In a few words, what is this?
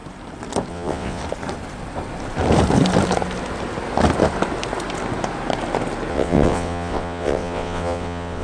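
tyres on gravel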